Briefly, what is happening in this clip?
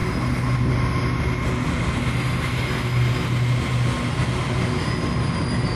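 Two GE C40-8W diesel-electric freight locomotives passing close, sounding a multi-chime air horn.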